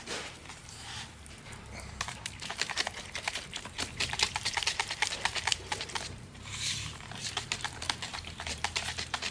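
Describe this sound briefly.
Metal wire whisk beating a thick hand-casting mix in a plastic bucket, its wires clicking rapidly against the bucket wall.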